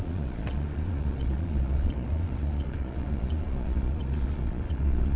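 A small car's engine and tyres heard from inside the cabin, a steady low rumble as it rolls slowly, with faint small ticks about every two-thirds of a second.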